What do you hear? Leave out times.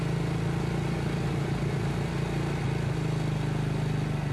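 Freshly reassembled Honda Karisma 125 single-cylinder four-stroke engine running steadily at idle.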